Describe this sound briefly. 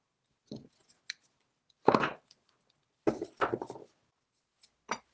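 Small steel parts of a Foley Automatic Filer Model 61 being handled and fitted together: a thumbscrew, springs and clamp arms clinking and knocking against each other and the cast-iron base. It comes as a string of separate clinks and knocks.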